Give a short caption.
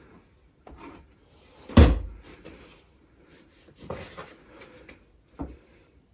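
Bread dough being cut and handled on a wooden work table: irregular thuds and knocks as the knife and dough pieces hit the boards and the scale, with quieter rubbing and scraping between them.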